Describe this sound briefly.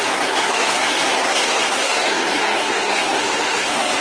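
Surf breaking and washing over rocks on a rocky shore.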